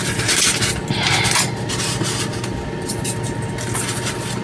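Craft-foam pumpkins handled on a marble countertop: a few brief scratchy rubs in the first second and a half, then fainter handling noise.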